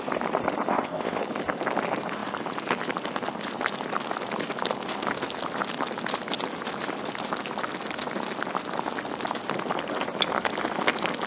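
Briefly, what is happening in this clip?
Seafood, beef and chicken broth boiling in a large hotpot: a steady, dense bubbling crackle.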